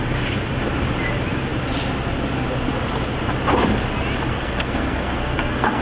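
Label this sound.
vehicle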